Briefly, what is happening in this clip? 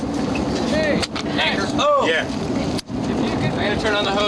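Scattered voices calling out, with wavering drawn-out shouts, over a steady low hum and outdoor noise.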